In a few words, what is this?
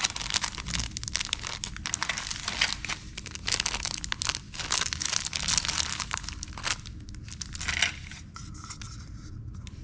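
plastic packaging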